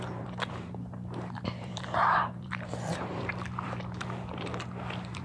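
A person chewing cocktail shrimp close to the microphone: scattered wet mouth clicks and smacks, with one louder, breathy-sounding noise about two seconds in. A faint steady low hum runs underneath.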